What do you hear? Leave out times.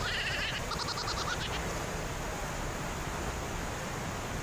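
Steady rush of a glacier-fed waterfall pouring through a rock gorge inside the mountain.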